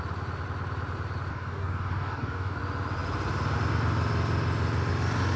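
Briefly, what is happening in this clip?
Vehicles driving slowly along a gravel road.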